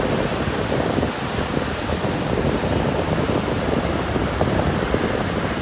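Surf: small waves breaking and washing up a sandy beach, with wind buffeting the microphone.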